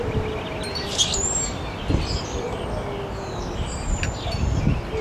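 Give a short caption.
Wind chimes ringing on and off in irregular clusters, with birds chirping.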